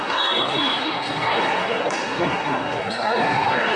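Many voices talking and calling out in an echoing indoor sports hall, with brief high squeaks of athletic shoes on the court floor and a sharp knock about two seconds in.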